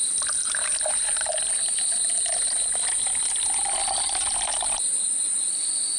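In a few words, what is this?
mixer motor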